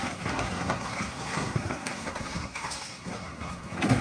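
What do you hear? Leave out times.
Excavator bucket crushing the body of an old car: loud bursts of crunching, grinding sheet metal with sharp cracks.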